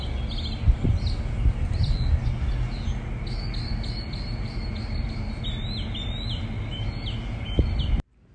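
Wild songbirds singing outdoors: short chirping phrases repeated over and over, over a steady high hum. The sound cuts off suddenly about eight seconds in, and birdsong picks up again near the end.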